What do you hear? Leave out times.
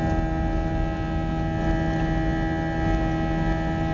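Cabin noise of an Airbus A321-231 climbing out after takeoff: its IAE V2500 turbofan engines at climb power make a steady drone, several held tones over a low rumble.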